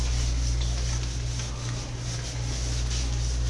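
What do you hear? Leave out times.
A steady low hum with faint rubbing and scratching over it, like a pen moving on paper.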